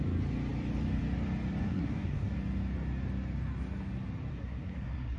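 Steady low rumble of an engine, slowly fading away.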